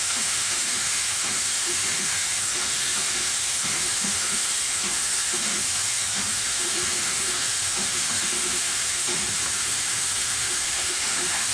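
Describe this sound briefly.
Meat and vegetables sizzling in a frying pan as they are stir-fried, stirred with a wooden spatula and tossed: a steady frying hiss.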